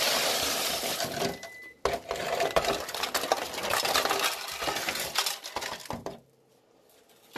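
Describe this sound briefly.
Crunchy baked, candy-coated popcorn pouring out of a foil pan into a plastic tub and being pushed around by hand. It makes a dry rattling, crackling rustle in several spells broken by short pauses. The crispness of the rattle is the sign that the coating has baked hard.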